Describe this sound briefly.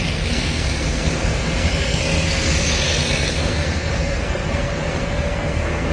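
Steady engine and tyre rumble of a moving car heard from inside the cabin.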